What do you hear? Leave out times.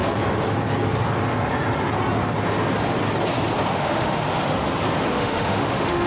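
A looping ring ride's train of cars running round and round the inside of its vertical ring track: a loud, steady rolling noise that never lets up.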